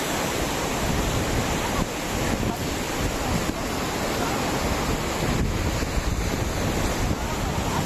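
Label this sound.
ocean surf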